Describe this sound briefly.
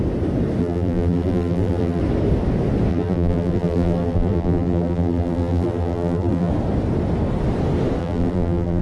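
Ocean surf washing onto a beach.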